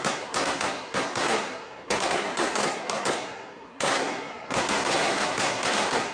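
Several rifles firing together on a range: rapid, irregular, overlapping shots, each with a short fading tail, in fresh strings about one and a half, three and a half and four and a half seconds in.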